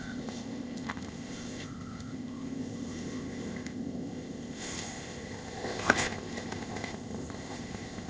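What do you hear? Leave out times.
Boat's outboard motor running at a steady pace while the boat is under way.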